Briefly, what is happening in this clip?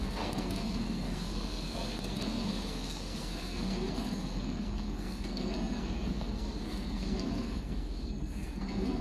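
Automatic cartoning machine running: a steady mechanical clatter and hum.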